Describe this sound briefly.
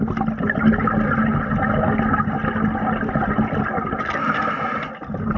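A diver breathing underwater through a regulator.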